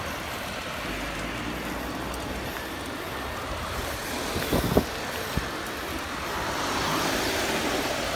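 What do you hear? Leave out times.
Wind rushing over the microphone and road noise while riding a bicycle slowly uphill.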